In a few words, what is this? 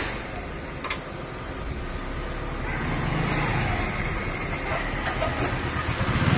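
hand tools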